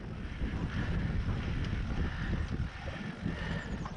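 Wind buffeting the microphone of a GoPro on a downhill e-bike, over the irregular low rumble of tyres rolling fast down a dirt singletrack.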